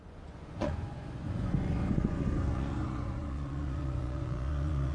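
Can-Am Defender HD10 side-by-side's V-twin engine running under load as it drives through snow. A single knock about a second in, then the engine sound builds and holds steady.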